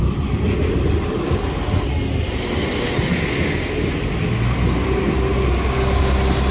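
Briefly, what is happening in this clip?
Northern Ireland Railways diesel multiple unit approaching and passing close by over a level crossing. Its engine drone and the rumble of its wheels on the rails grow louder as it draws level.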